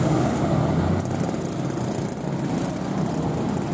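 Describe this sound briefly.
Diesel locomotive and passenger coaches rolling past, a steady rumble of wheels on rail throughout.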